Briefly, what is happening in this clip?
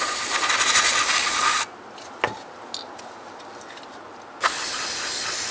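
Aerosol carburetor cleaner sprayed through the fuel passages of a small-engine carburetor: two steady hissing bursts.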